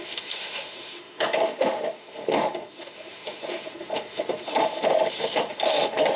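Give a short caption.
Socket ratchet clicking as bolts on a car's transmission underside are turned.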